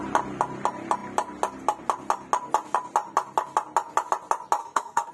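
A hammer tapping a new NSK 6300 ball bearing into the hub of a motorcycle mag wheel: light, quick, even metal-on-metal taps, about five a second, each with a short ring, as the bearing is started into its seat.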